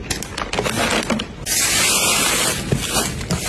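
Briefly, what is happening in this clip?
Packing a cardboard box.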